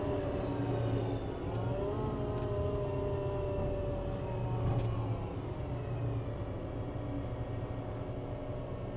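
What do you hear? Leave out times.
Solaris Urbino 18 IV articulated bus with a 240 kW DAF diesel and Voith Diwa 6 automatic gearbox.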